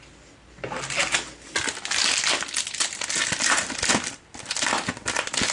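A Topps Match Attax booster pack's wrapper being crinkled and torn open by hand: a dense run of crackling that starts about half a second in, with a short pause near the middle.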